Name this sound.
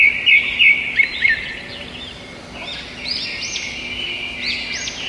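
birds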